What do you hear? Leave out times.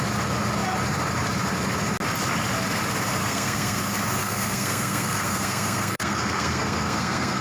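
Steady street background noise: traffic running with indistinct voices.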